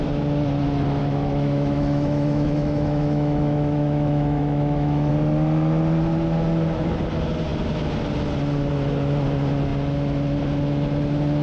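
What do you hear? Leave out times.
Kawasaki Ninja ZX-25R's 250 cc four-cylinder engine running at a steady cruise under a constant rush of noise.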